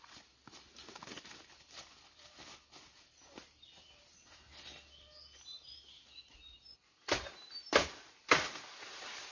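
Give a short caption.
Crunching and rustling of dry leaves, bamboo litter and brush underfoot and by hand.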